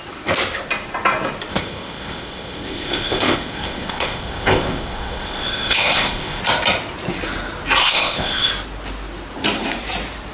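Bench vise being worked on a clamped, sand-filled exhaust pipe: the vise screw and handle turning, with scattered metal clicks and clunks, the loudest about six seconds in, as the pipe is loosened and rolled over in the jaws.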